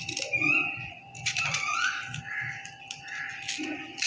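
Kitchen knife cutting a small bitter gourd on a plastic cutting board: a few faint clicks and taps of the blade, the loudest near the end.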